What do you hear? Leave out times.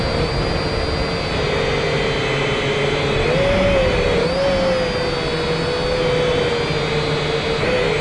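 Electric motors and propellers of an M:TECH Sky Drone Plus toy quadcopter whining steadily in flight, heard up close from the drone itself. The pitch dips and swings briefly several times as the throttle changes.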